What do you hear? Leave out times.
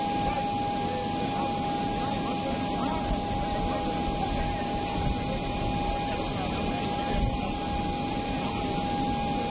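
A parked business jet's turbine running with a steady high whine over a loud rushing noise, with crowd voices mixed in.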